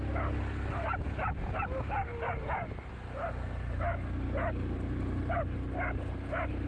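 A dog barks repeatedly, about two barks a second with a short break midway, as it runs alongside a moving quad bike. The quad bike's engine runs steadily underneath.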